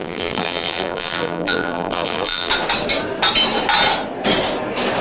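Cutlery and drinking glasses clinking as they are handled and set down: a run of separate sharp clinks, some ringing briefly.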